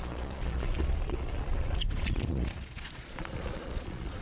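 Wind rumbling on the microphone of a bicycle ridden through rain, with scattered crackling clicks. The rumble eases about halfway through.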